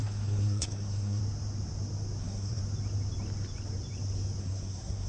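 Electric trolling motor running with a steady low hum, under a constant high drone. A single sharp click comes about half a second in.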